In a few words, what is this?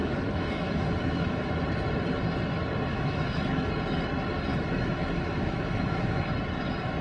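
train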